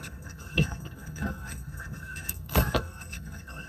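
Cooked whole crab being pried apart by hand: a few faint crackles of shell, then one sharp crack about three-quarters of the way through as the shell gives.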